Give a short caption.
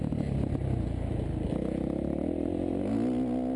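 Motocross bike engine revving hard as the rider races, its pitch climbing and falling with the throttle and gear changes, heard from a helmet-mounted camera.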